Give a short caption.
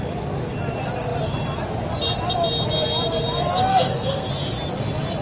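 Steady street traffic rumble with indistinct voices of bystanders talking over it.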